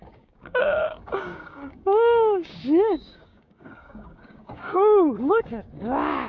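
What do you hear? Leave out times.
A man's wordless vocal exclamations.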